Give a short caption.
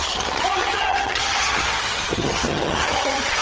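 Ice hockey skates scraping and carving across the ice, heard close up from a player's helmet camera, with frequent sharp clacks of sticks and puck and a few brief shouts.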